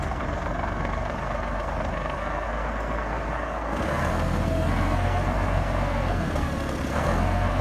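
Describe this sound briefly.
Caterpillar 977L crawler loader's diesel engine running steadily.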